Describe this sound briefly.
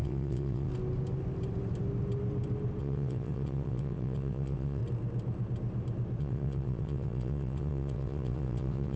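Car engine and road noise heard from inside the cabin while driving at speed, a steady low hum with a tone that slowly wanders in pitch.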